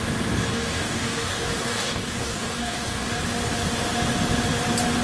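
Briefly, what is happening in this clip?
A steady mechanical hum carrying a few steady tones grows slowly louder. Birds chirp over it.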